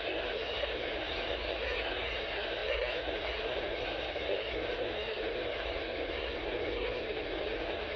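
Intek H-520 Plus handheld CB radio receiving on channel 19 AM: a steady hiss of static with faint wavering whistles underneath, the sound of an open channel during skip conditions. The hiss thins out suddenly just before the end.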